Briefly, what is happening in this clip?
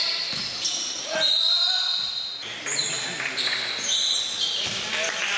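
A basketball being bounced on a hard court during a game, with short repeated knocks, amid shouting voices of players and spectators, echoing in a large sports hall.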